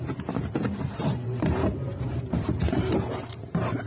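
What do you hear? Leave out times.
Rubber car floor mat being pulled out of the driver's footwell.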